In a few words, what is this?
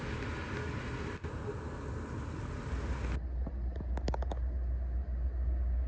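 train horn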